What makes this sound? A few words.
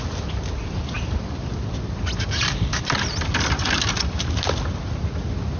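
loppers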